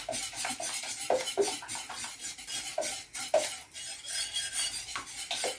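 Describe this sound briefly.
Hand whisk beating eggs and sugar in a glass bowl: rapid clicking strokes of the whisk against the glass.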